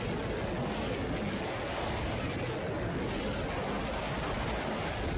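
Off-road vehicle driving over rough desert gravel: a loud, steady rumble of the engine and tyres on the stony ground, mixed with wind buffeting the microphone.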